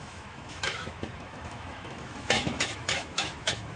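Long-handled metal spatula clanking and scraping against a wok and a steel food box as fried rice is scooped out and tipped in. One clack about a second in, then a quick run of about six sharp clacks in the second half.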